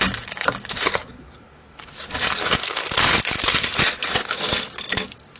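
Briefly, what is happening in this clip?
Packaging being torn open and crinkled by hand, in two long rustling spells.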